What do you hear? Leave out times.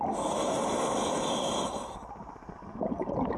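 Scuba diver breathing through a regulator underwater: a short hiss on each inhalation.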